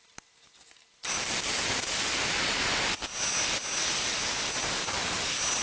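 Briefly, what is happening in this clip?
A gouge cutting a red mallee burl bowl spinning on a wood lathe: a loud, steady hiss of wood being sheared away.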